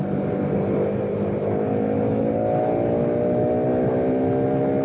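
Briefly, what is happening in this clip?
Bajaj Pulsar RS200 BS3's single-cylinder engine pulling under way, its pitch climbing steadily as the bike accelerates.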